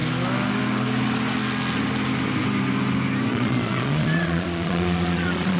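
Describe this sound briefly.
Engines of several compact demolition-derby cars revving on a dirt track, their pitches rising and falling and overlapping as the cars accelerate, back off and push against each other.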